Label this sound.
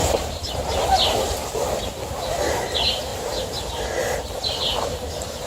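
birds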